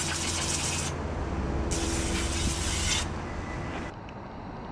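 Garden hose trigger spray nozzle spraying water onto steel car-body brackets, rinsing off the molasses used to de-rust them. The hiss of the spray cuts out about a second in, comes back, and stops about three seconds in.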